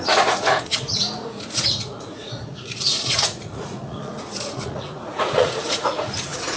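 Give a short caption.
Dry, papery bulb skin crackling and rustling as it is peeled off a small bulb with a kitchen knife, with irregular scrapes and ticks of the blade.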